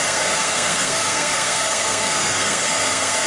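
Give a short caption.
Spindle of a four-spindle CNC wood router cutting particle board: a steady high whine over dense, noisy hiss.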